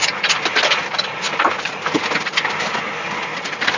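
Irregular clicks and metallic clinks of tools and parts being handled on a stripped-down motorcycle, with one louder knock about one and a half seconds in.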